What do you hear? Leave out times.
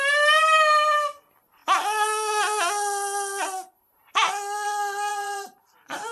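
Shih Tzu whining in a series of about eleven long, pitched cries.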